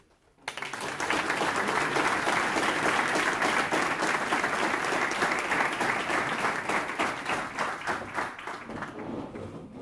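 A small group of people applauding, starting about half a second in and dying away near the end, after a short sharp click at the very start.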